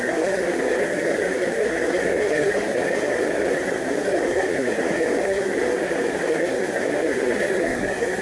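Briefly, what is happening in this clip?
Mountain stream rushing steadily over rocks in a shallow riffle, an even wash of water noise.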